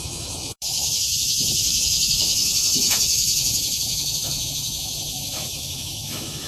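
Insects calling in a steady, high-pitched chorus. The sound cuts out for an instant about half a second in, then returns louder and slowly fades.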